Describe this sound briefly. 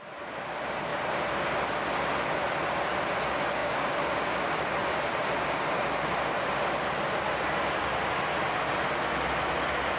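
Steady rushing cockpit noise of an Airbus A321 flight deck in flight, the air streaming past the nose and windscreens, with a faint steady tone underneath.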